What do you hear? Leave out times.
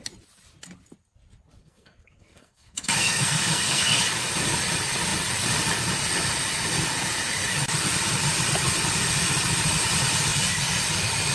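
A few faint taps and scrapes of a pencil marking wood along a steel ruler.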